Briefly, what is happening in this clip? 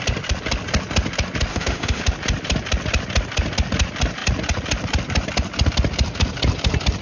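Vintage Japanese farm stationary engine (nohatsu) running steadily at idle.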